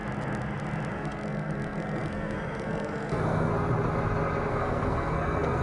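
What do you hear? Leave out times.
Road and engine noise inside a moving car at highway speed, picked up by a dashcam.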